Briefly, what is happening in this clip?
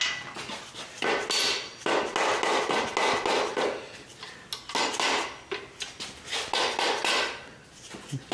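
Mallet knocking on a Honda D16 engine's main bearing girdle: a run of sharp, irregular taps in two bunches, with metal clinking. The girdle is being loosened off the crankshaft to read the Plastigauge.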